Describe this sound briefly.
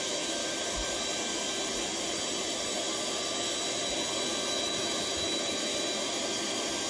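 Electric blower running steadily, pushing air through a hose into a large vinyl inflatable: a constant rush of air with a steady whine.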